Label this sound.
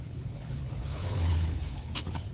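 socket wrench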